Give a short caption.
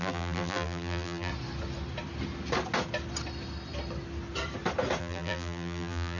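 A handful of sharp clicks and taps from cooking at a dosa griddle as sauces are added to the noodle topping, several of them in close pairs, over a steady low hum.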